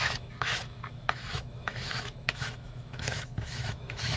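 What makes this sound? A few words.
paper rubbing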